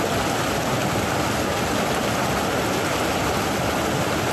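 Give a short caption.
Small creek running: a steady, even rush of flowing water.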